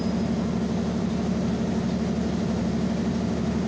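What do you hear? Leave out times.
KRL 205 series electric commuter train pulling slowly into the platform: a steady rumble with a low hum.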